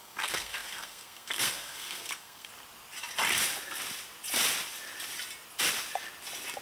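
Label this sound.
scythe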